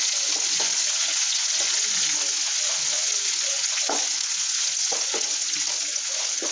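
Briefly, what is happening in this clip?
Sliced onions, curry leaves and chana dal sizzling in oil in a nonstick kadai while being sautéd until soft. A wooden spatula stirs them, with a few taps and scrapes of the spatula on the pan.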